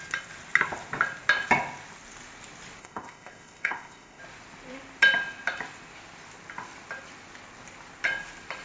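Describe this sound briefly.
A wooden spatula scraping and knocking against a clay pot as chicken sausage pieces are stirred while frying in oil, over a faint sizzle.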